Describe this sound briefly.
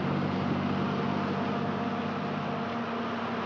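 Lorry engine running steadily.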